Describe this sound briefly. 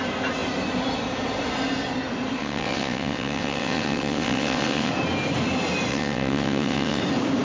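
Norfolk Southern SD70M diesel locomotive sounding its Nathan K5LLA multi-chime air horn.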